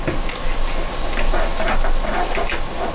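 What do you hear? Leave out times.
Plastic and metal faucet parts being handled and set down on a wooden table: scattered clicks and knocks.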